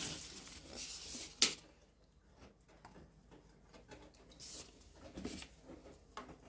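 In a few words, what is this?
pouring liquid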